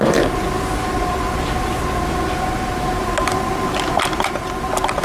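Handling of a smartphone and its plastic back cover as they are set down on a cardboard box and table: one sharp knock just after the start, then a click near the middle, two quick clacks and a few light ticks near the end, over a steady low hum.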